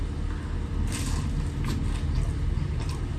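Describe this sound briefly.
Close-miked chewing of a Jollibee spicy tuna pie: irregular small sharp clicks and crackles as the fried crust is bitten and chewed, with wet mouth sounds.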